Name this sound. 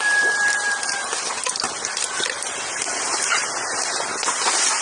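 rooster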